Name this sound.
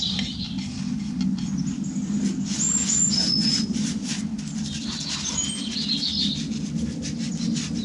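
birds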